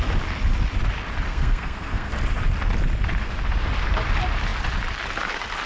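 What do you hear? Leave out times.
Wind buffeting the microphone of a camera on a moving mountain bike, over the rolling crunch of tyres on a dirt and gravel trail.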